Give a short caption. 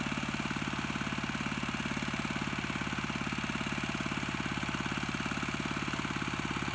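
Single-cylinder diesel engine of a two-wheel walking tractor running steadily with a fast, even knocking beat, with the tractor stuck and its wheels dug into dry field soil.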